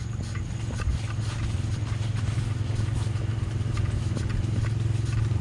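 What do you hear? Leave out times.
ATV engine running steadily, growing gradually louder.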